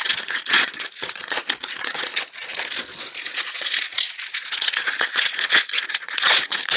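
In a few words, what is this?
card pack wrapper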